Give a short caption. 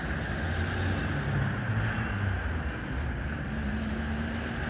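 City street traffic with wind buffeting the microphone: a loud, steady rush of passing cars over a heavy low rumble.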